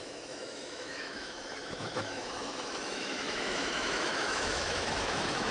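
A motor vehicle's engine and road noise, growing steadily louder over the last few seconds as it comes closer. A single short knock about one and a half seconds in.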